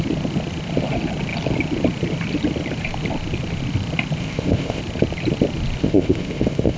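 Muffled underwater noise picked up through a submerged camera housing: a low rumbling wash of water with many small irregular knocks and clicks, and a faint steady high-pitched whine.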